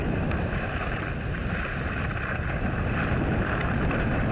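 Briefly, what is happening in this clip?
Skis sliding and scraping over packed snow while wind rushes over a body-worn action camera's microphone: a steady rush that swells several times.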